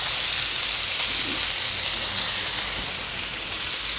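Monkfish searing in smoking-hot oil in a pan, a steady sizzle.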